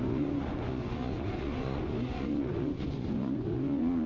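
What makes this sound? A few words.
racing engine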